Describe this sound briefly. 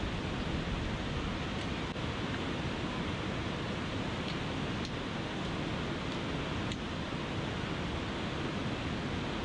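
Steady rush of a fast-flowing river running high after rain, with a few faint clicks of folding camp-frame poles being fitted together.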